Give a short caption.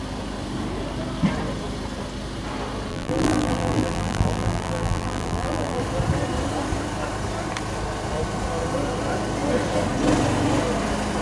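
Outdoor background sound: a steady low engine hum with faint, indistinct voices.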